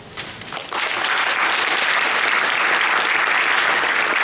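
Audience applauding: a few scattered claps at first, building within about a second into steady applause.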